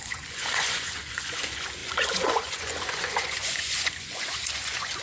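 Water sloshing and trickling as a person wades chest-deep and pulls at water hyacinth plants, with a few short splashes about a second, two and a half and nearly five seconds in.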